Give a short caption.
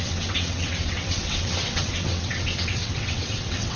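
Steady rain falling, with many small drip and drop ticks.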